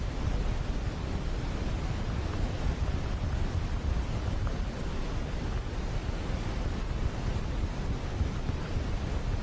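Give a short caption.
Steady white noise serving as the masking track of a subliminal audio file: a constant, unchanging hiss, heavier in the low end.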